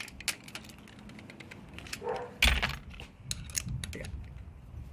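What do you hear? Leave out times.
Steel wrench clicking and clinking on double-nutted exhaust manifold studs as they are worked loose.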